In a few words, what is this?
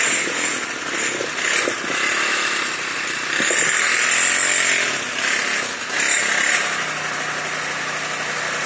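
ATV engine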